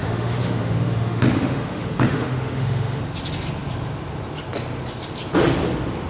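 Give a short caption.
Basketball being dribbled on a hard painted court.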